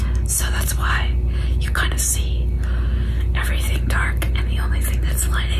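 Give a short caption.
A woman whispering in unvoiced speech.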